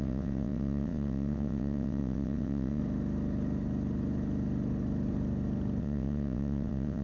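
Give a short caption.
Triumph Scrambler 1200 XC's parallel-twin engine and exhaust running at steady cruising revs, heard from the rider's seat, the engine note holding almost constant in pitch.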